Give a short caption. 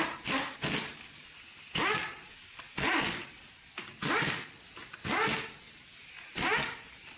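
Pneumatic impact wrench run down the cylinder head bolts of a Mitsubishi 4D33 diesel in about fourteen short bursts, one bolt after another, with a steady hiss of air between them.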